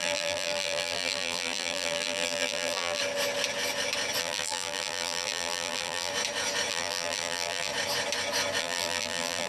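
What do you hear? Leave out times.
Portable bucket milking machine running.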